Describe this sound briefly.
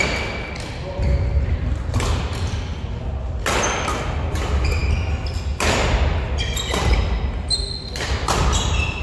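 Badminton play in a sports hall: sharp cracks of rackets hitting shuttlecocks, short squeaks of court shoes on the floor and thuds of footwork, repeating irregularly and echoing in the large hall.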